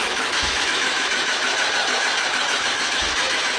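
Starter motor cranking the smart Brabus Roadster's hand-built 1.4 V6 bi-turbo engine (two 698cc turbocharged three-cylinders joined): a loud, steady, rapid whirring with a few weak low thumps, cutting off near the end. It is a start attempt on an engine that had not been run for some time.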